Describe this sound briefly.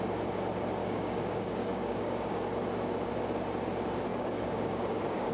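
Optare Solo bus heard from inside the saloon while under way.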